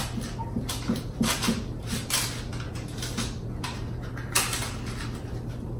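Knife slicing through a baked apple strudel's thin, layered crust on parchment paper: faint, scattered crunches and crackles, with a sharper one about four and a half seconds in.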